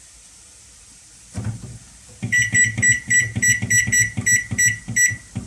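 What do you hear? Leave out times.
Daewoo microwave oven being loaded and set: clicks and knocks of the door and the dish going in.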